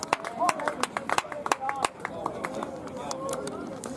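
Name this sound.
crowd voices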